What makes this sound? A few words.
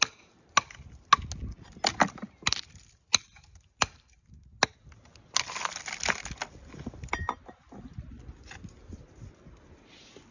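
knocks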